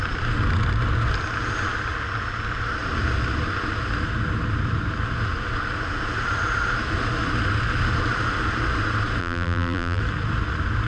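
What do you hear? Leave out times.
Steady wind noise buffeting the microphone of a camera worn by a skydiver flying under an open parachute canopy: a deep rumble with a constant hiss over it.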